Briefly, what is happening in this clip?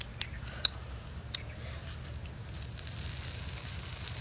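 Pork rib roasting on wooden sticks over charcoal embers.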